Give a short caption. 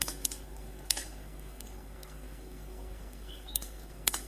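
Wood campfire crackling, with irregular sharp snaps and pops from the burning sticks. A bird calls several times in short, falling chirps.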